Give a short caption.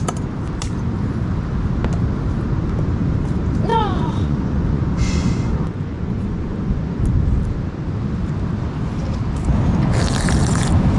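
Sharp knocks of a machete chopping into a husked coconut, scattered over a steady low rumble.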